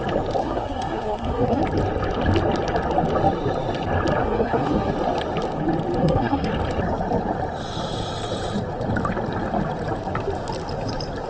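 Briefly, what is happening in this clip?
Underwater sound picked up by a GoPro in its housing during a scuba dive.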